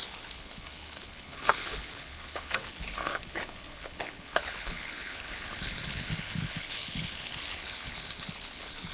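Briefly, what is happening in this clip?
Pork belly and ribs sizzling on a hot grill grate.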